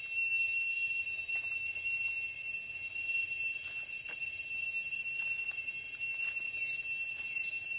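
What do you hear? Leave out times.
Loud chorus of forest insects, several steady high-pitched whining drones layered together.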